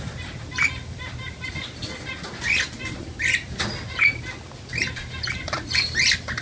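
Budgerigars chirping and chattering in short, high calls about every half second, the loudest about four seconds in: courtship chatter between a flirting pair.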